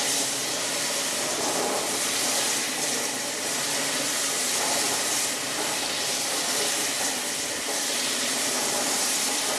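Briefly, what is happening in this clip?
Stone floor grinding machine running wet, its rotating grinding head scouring the stone floor under a water feed.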